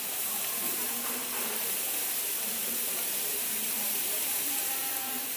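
Tteokgalbi beef patties sizzling in hot grease on a flat-top griddle: a steady frying hiss.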